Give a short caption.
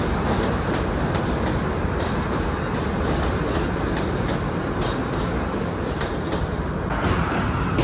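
A New York City Subway train running on elevated steel track.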